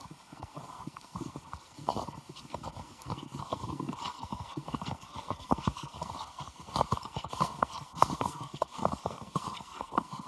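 Boots walking through snow: a steady series of crunching footsteps.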